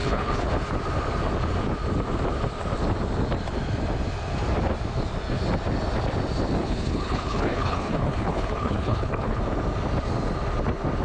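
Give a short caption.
Electric bike motor whining while riding.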